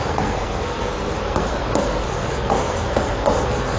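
A stylus writing on an interactive display screen: faint taps and light rubbing as words are written, about five soft ticks spread across the few seconds.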